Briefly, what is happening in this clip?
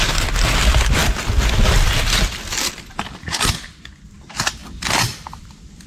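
Dry leaf litter crunching and rustling.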